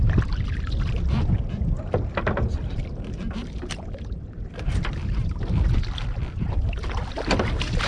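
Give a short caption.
Wind rumbling on the microphone over water lapping against a wooden boat's hull, with scattered short knocks and thuds from the boat's planks as a large catfish is handled.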